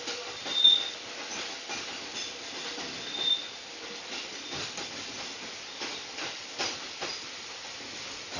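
Electric commuter train rolling slowly over points and round a curve, heard from inside the front car. The wheels click over rail joints and switch frogs, with brief high wheel squeals about a second in and again around three and a half seconds, and one sharp click near the end.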